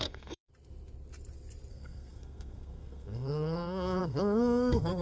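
A short tap just after the start, then, about three seconds in, a man's voice hums a long 'mmm' that dips in pitch twice and runs on to the end.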